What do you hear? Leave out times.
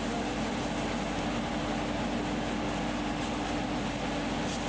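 An engine running steadily under a constant hiss of spray.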